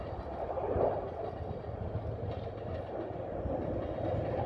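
Double-stack intermodal freight train rolling along, a steady rumble of steel wheels on rail with faint clicks, briefly a little louder about a second in.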